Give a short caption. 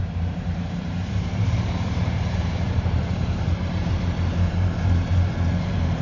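Engine running with a steady low hum.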